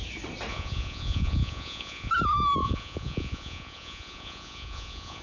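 A baby monkey gives one short, high call that falls in pitch, about two seconds in, with a few soft low thumps around it.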